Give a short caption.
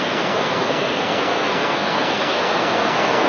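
Storm surf on the Black Sea breaking and washing up a sandy beach.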